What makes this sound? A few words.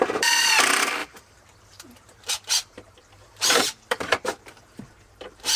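cordless drill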